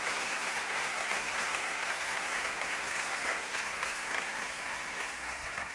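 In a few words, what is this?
applause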